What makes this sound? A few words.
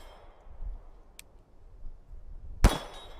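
gunshot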